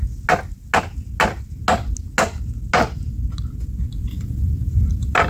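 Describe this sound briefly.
Hammer nailing wooden planks together.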